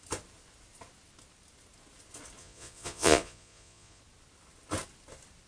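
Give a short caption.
Plastic bag crinkling as it is handled, in a few short, sharp rustles.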